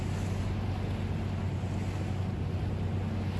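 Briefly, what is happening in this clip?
A lobster boat's engine running steadily underway, a constant low hum, with wind gusting on the microphone and sea water rushing past the hull.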